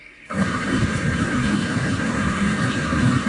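Kitchen tap turned on suddenly about half a second in and running steadily, water splashing as the egg-whisking mixer is rinsed under it.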